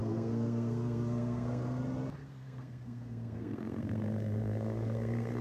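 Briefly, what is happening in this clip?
Motorcycle engines.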